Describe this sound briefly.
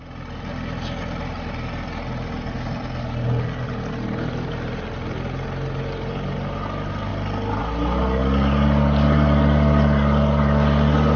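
Mercury outboard motor running.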